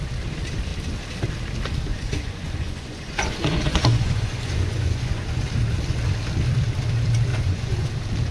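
Wind buffeting the microphone of a bicycle-mounted camera, over the rumble and rattle of the bike rolling along a gravel path. A short, sharper sound stands out about three and a half seconds in.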